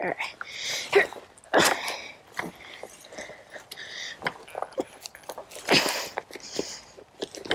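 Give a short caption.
Irregular rustling and crunching in tall grass with knocks and clunks from an electric trials bike being wrestled about by its rider.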